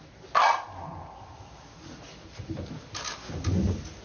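A single sharp stroke on a sogo, a small Korean hand drum, about half a second in, its ring fading over about a second. A second, lower-pitched sound follows near the end.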